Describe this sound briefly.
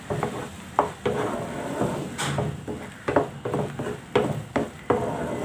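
Wooden spatula stirring and scraping a thick, bubbling rose apple jam mixture in a kadai, with irregular scrapes and knocks against the pan over a low sizzle from the simmering jam.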